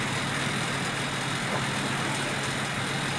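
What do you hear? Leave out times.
A heavy truck engine running steadily.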